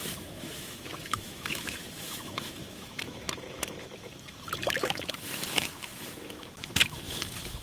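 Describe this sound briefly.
Shallow muddy stream water sloshing and splashing irregularly as hands grope through it and the mud.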